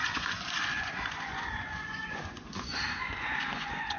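A rooster crowing faintly, long drawn-out calls, over a few light clicks of a cardboard box being handled.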